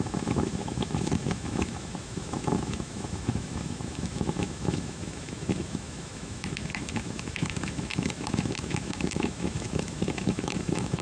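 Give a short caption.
Dwarf hamster gnawing and chewing a shelled peanut close up: a faint, continuous crackly patter of small bites.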